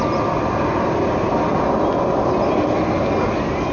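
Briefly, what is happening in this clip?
A steady, distant engine drone with faint held tones running under it.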